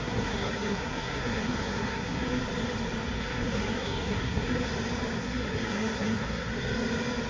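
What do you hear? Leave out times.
Freight train's container wagons rolling past at speed: a steady, even rumble of wheels on the rails with a faint held hum underneath.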